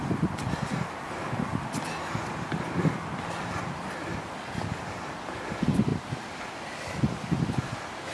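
Wind buffeting the microphone in uneven low gusts, strongest about five and a half and seven and a half seconds in.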